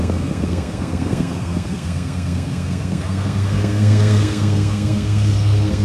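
Twin Otter floatplane's turboprop engines and propellers at takeoff power during its run across the water: a steady propeller drone with a low hum that grows stronger and richer in overtones about three and a half seconds in.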